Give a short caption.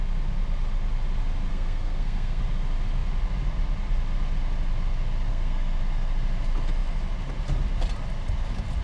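Steady low road and engine rumble heard from inside a moving car's cabin.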